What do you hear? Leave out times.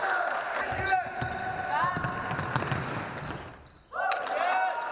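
Indoor basketball game in play: a basketball bouncing on the sports-hall floor, mixed with players' shouts and calls on court.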